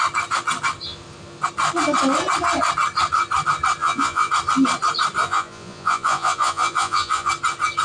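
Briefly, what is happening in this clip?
Valve being lapped into its seat in a car cylinder head by hand.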